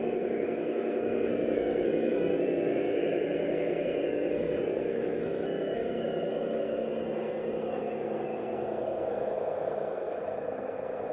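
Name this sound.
RC truck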